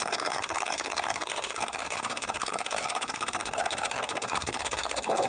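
Homemade battery-powered copper-coil engine on a foam toy boat running, giving a rapid, even clatter of clicks.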